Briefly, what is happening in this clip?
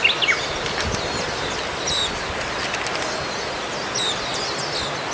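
Small birds chirping intermittently in short, quick calls over a steady background hiss.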